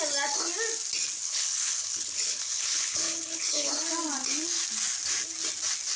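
Metal spatula stirring and scraping fried rice around a kadhai, with the oil sizzling steadily under it.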